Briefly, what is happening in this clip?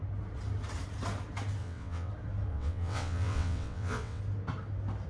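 Inside a 25G soft sleeper railway carriage under way: the steady low rumble of the train running.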